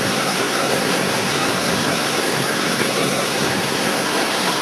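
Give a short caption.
Waterfall rushing steadily over tiered limestone cascades.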